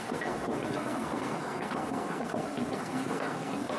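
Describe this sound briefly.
Airport terminal ambience.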